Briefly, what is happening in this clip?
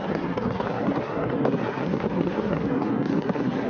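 Large fireworks display going off: a dense, unbroken run of bangs and crackling from bursting aerial shells, steady in loudness throughout.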